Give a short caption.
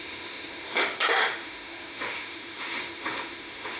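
Oil sizzling under a paratha on a hot iron tawa, while a steel spoon spreading the oil scrapes and clinks against the pan.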